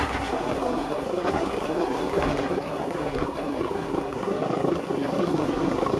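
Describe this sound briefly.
Air ambulance helicopter lifting off and climbing away overhead: loud rotor and turbine noise.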